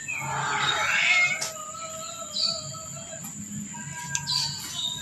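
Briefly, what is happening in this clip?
Cats meowing.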